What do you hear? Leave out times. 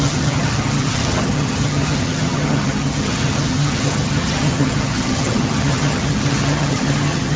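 Fast boat running at speed: a steady low engine drone under the loud rush of wake and spray along the hull and wind.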